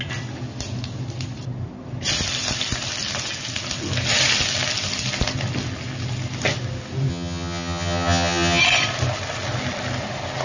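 Chopped onions and cumin seeds frying in hot oil in a pot: the sizzling starts suddenly about two seconds in and goes on steadily, with a few louder scrapes of stirring.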